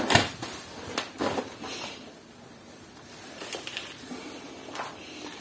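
Handfuls of loose soil being dropped and pressed into a plastic plant pot: a crumbly rustle strongest right at the start, then scattered light scrapes and crackles.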